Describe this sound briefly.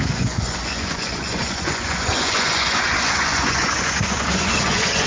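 Modified Power Wheels electric ride-on car, running a 1000 W motor, driving over dirt and dry mulch with a steady low rumble from motor and tyres.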